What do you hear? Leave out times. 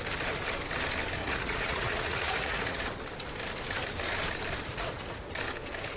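Steady road and tyre noise of a moving car heard from inside, with a steady hum underneath.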